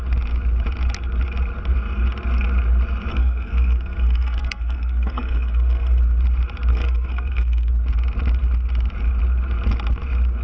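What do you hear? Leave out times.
Constant low wind rumble buffeting the microphone of a camera riding on a moving mountain bike, mixed with the rattle and sharp knocks of the bike over a rough dirt trail.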